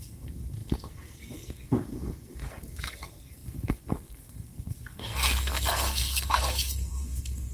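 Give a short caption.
Small splashes and drips of pond water as wet hands work around a bamboo tube set in the water, with a few sharp knocks.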